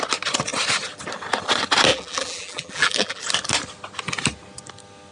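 Cardboard box being pried open by hand: a run of scraping, crackling and tearing as the flaps and tabs come apart, with one sharp snap about two seconds in. It dies down near the end.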